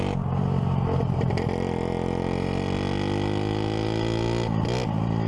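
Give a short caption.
Kawasaki KLT 110 three-wheeler's single-cylinder four-stroke engine running under way, its revs climbing and dropping repeatedly as the throttle is worked through the gears.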